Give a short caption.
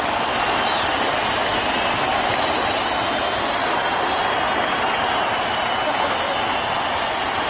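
Baseball stadium crowd cheering and applauding, a steady wash of clapping and voices that holds at the same level throughout.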